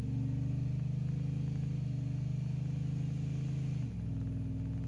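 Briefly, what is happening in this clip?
Ram pickup's Hemi V8 with a TorqStorm centrifugal supercharger, heard from inside the cab while driving.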